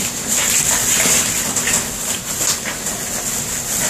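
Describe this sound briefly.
A litter of whippet puppies eating dry kibble from a steel bowl: irregular crunching and small clicks.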